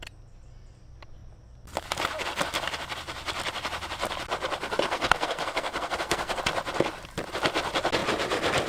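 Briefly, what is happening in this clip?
Jiffy Pop popcorn popping inside its foil pan over a campfire.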